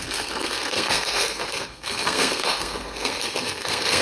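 Plastic wrapping crinkling and rustling as a folded T-shirt is unwrapped by hand, with many small crackles and one sharper snap about two and a half seconds in.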